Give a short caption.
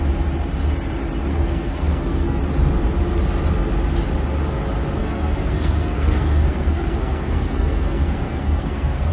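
Volvo B8RLE bus's six-cylinder diesel engine and drivetrain running under way, heard inside the passenger saloon near the rear. A steady low rumble, with the engine note rising and falling as the bus speeds up and slows.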